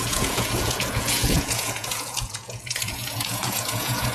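Double-cut pork chops searing in a hot cast-iron skillet: a steady, even hissing sizzle, over a steady low hum.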